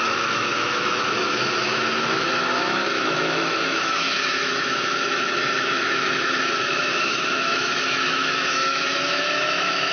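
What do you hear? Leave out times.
Motorcycle engine heard from on board while riding.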